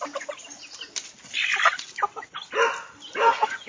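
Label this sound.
chicken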